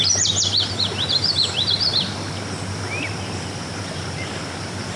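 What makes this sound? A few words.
bird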